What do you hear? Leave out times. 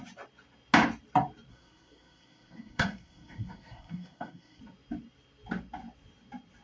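A screwdriver driving the screws of an electrical outlet cover plate.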